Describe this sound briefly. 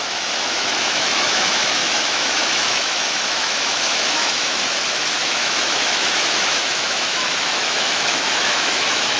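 Shallow mountain river rushing over a rocky bed: a steady, unbroken roar of running water.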